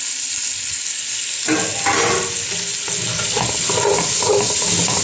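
Fried shrimp tipped back into a pot of onion and red and green peppers frying in oil, which sizzles steadily. From about one and a half seconds in, a spatula knocks and scrapes against the pot in repeated short strokes as everything is stirred.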